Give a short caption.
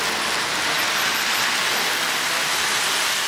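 O-gauge three-rail model trains rolling past: a steady rolling noise of metal wheels running over the track.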